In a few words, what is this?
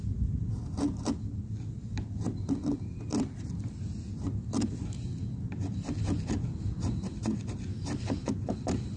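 wood chisel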